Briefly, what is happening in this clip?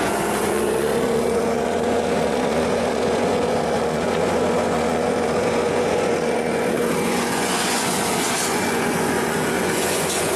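Ditch Witch JT9 horizontal directional drill running steadily under load while boring with drilling mud pumping, a continuous engine note with a steady whine over it.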